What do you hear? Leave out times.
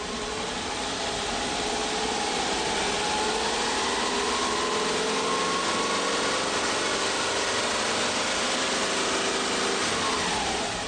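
Subaru Legacy's EJ25 2.5-litre flat-four idling steadily.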